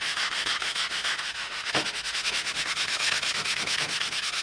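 Coarse 80-grit sandpaper rubbed by hand in fast, even back-and-forth strokes along a wooden hammer handle, a steady scratching, with a small knock about two seconds in.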